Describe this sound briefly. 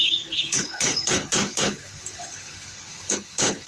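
Hand hammer striking a metal pipe used as a drift, driving a replacement bearing home in a submersible pump motor.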